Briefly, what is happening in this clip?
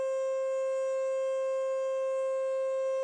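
E.D. Bullard 'Weltex' outdoor warning siren, taken for a Model 3H27, sounding its full-alert signal: one loud, steady tone held at a constant pitch, with strong overtones.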